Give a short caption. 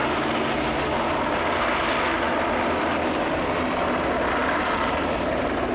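Swedish Army UH-60M Black Hawk helicopter running: a steady loud drone of rotor and twin turbine engines.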